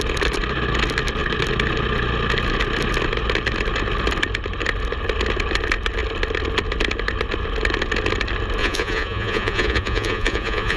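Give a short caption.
Honda TRX450 ATV's single-cylinder four-stroke engine running steadily under way, heard from on board.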